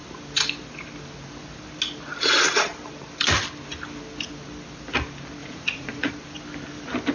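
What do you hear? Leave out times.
Eating boiled crawfish.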